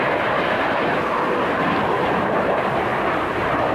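A CF-101B Voodoo's twin Pratt & Whitney J57 afterburning turbojets in a fly-by, a steady rushing jet noise that holds level throughout.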